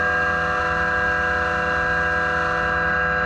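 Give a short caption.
CNC machining center's spindle running an end mill through an aluminium block: a loud, steady, high whine of several tones.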